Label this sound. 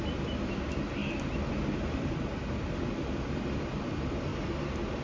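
background noise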